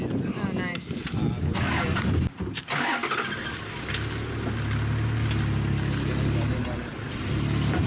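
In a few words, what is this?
vehicle engine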